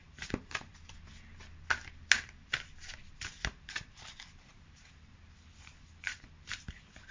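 A deck of oracle cards being shuffled by hand: a faint, irregular run of soft card flicks and snaps, the sharpest a little over one and a half seconds in.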